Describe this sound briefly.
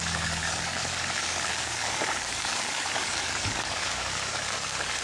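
Small river fish deep-frying in hot oil: a steady, dense crackling sizzle that slowly quietens as the fish turns crisp.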